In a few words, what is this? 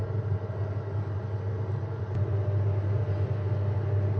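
machine hum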